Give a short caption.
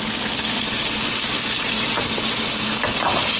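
Cubed carrots, potatoes and garlic sizzling steadily as they are tipped into a pan of hot oil. A knife scrapes them off a wooden cutting board with a few light clicks and knocks.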